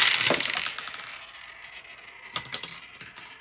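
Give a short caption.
A bottleful of small balls tipped out onto a tabletop.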